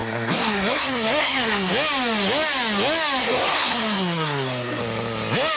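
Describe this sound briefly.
Kyosho Nitro Tracker RC monster truck's small two-stroke nitro engine being blipped, in quick rising-and-falling revs.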